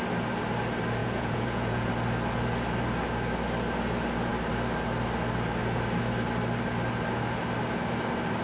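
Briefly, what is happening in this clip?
Steady low electrical mains hum with a light hiss under it, unchanging throughout.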